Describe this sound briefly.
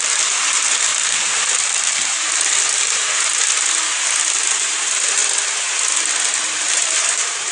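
N-gauge model electric trains running on plastic viaduct track: a continuous fine mechanical rattle of small wheels over the rails and motor bogies.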